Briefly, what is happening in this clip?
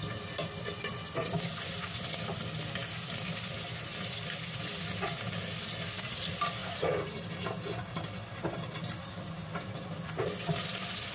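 Bell pepper and eggplant pieces topped with minced fish sizzling steadily as they fry in oil in a nonstick pan.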